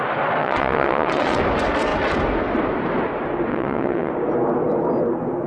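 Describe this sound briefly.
Heavy bombardment: a continuous rumble of distant explosions.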